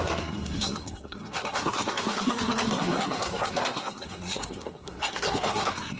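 Muddy water splashing and sloshing in quick, uneven strokes as a plastic toy dump truck is pushed back and forth through it by hand to wash the mud off.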